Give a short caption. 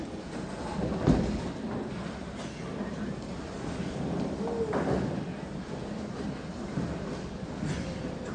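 Bowling alley: bowling balls rolling down the lanes and pins being knocked down, with several sharp knocks and crashes.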